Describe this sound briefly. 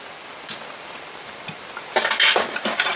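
Small sharp ticks from work at a fly-tying vise: a few scattered ticks.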